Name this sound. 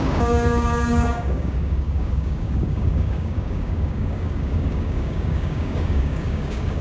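train horn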